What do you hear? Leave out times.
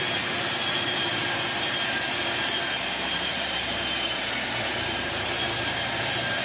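Track saw (a circular saw on a guide rail) cutting through a sheet of melamine, with its dust extractor drawing through the hose.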